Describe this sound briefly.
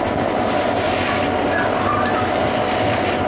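Steady sizzling of tomato masala cooking in hot oil in a kadhai, with the dry rustle of crisp fried onions being crushed by hand into it.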